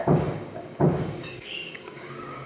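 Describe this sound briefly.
Plastic mini food-chopper bowl being handled. There are a few dull knocks as torn bread pieces go in.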